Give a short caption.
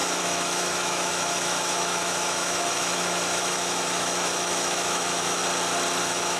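The single-cylinder gasoline engine of a Harbor Freight 3000-watt portable generator is running on gas through its newly fitted tri-fuel conversion carburetor, just after starting.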